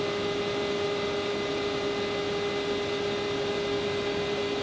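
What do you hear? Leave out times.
HP LaserJet Pro M28w laser printer's motor running as the printer restarts after a factory reset.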